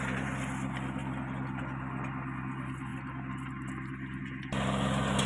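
Kubota 21 hp mini tractor's diesel engine running steadily under load, driving a rotavator through the soil; the upper noise dulls about half a second in and comes back abruptly near the end.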